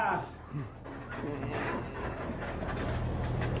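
A shout dies away, then for about three seconds only quieter breathing and straining from armwrestlers locked in a match, with a few light clicks and a low hum near the end, before a rising shout begins.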